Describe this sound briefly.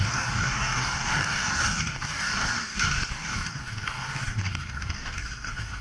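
Small engine of a radio-controlled model car driving across grass, its pitch repeatedly rising and falling as the throttle changes.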